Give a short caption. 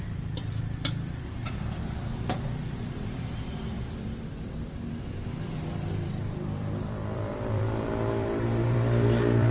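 Road traffic: a steady low engine hum.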